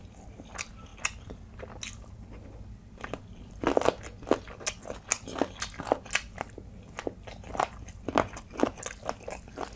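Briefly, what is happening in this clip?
Close-up eating sounds of chicken leg curry with rice.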